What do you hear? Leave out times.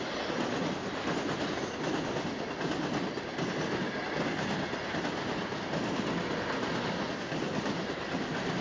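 Florida East Coast Railway freight train of hopper cars rolling past close by: a steady, unbroken noise of steel wheels running on the rails.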